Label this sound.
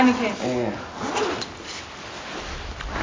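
rustling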